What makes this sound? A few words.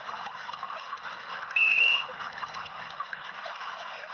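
thrush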